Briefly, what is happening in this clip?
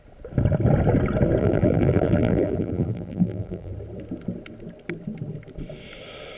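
Scuba diver breathing through a regulator underwater, heard through the camera housing.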